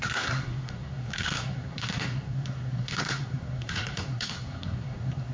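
Keys of a Ducky One 2 Mini mechanical keyboard being pressed one by one, a dozen or so separate clicks at an uneven pace of about one or two a second, over a steady low hum.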